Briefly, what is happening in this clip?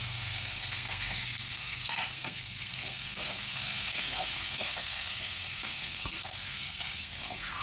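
Sliced onions dropped into hot oil in an iron kadai, sizzling loudly at once, the sizzle slowly settling as they fry.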